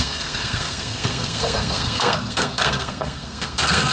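A metal baking tray handled in a kitchen: several sharp clanks and knocks over a steady hiss.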